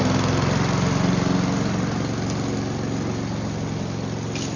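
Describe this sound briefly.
Walk-behind gas lawn mower engine running steadily.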